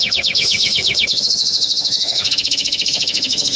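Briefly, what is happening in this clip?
Canary singing.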